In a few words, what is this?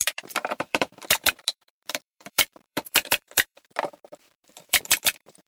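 power saw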